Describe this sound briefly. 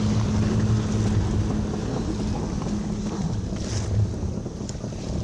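Jet ski engine running steadily at speed, with wind buffeting the microphone and water spray hissing.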